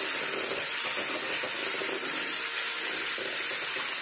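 Arzum electric hand mixer running steadily at speed, its beaters whisking cake batter in a stainless steel bowl.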